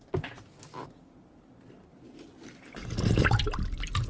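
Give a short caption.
Small scissors snipping and picking through a sneaker's sole stitching, a run of sharp clicks.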